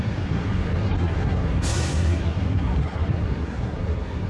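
Fire engine's diesel engine running with a steady low rumble, and a short hiss of released air from its air brakes about two seconds in.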